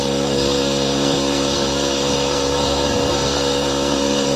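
Small engine of a motorized bicycle running steadily under way, holding an even pitch with no change in speed.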